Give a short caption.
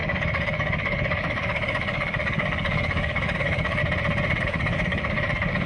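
Oil-fired 9-inch-gauge live steam locomotive running under way with a full train: its exhaust barks steadily along with the running noise of the wheels on the track. A steady high tone runs over it throughout.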